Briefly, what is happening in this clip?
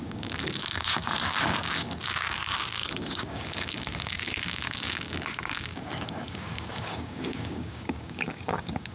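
A wooden spoon stirring saucy rice in a ceramic bowl, with short knocks and sticky, wet sounds.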